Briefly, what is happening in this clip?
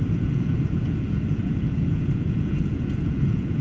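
Steady cabin noise inside a Boeing 737-800 climbing after takeoff: a low rumble from its CFM56-7B engines and the airflow, with faint thin steady whines above it.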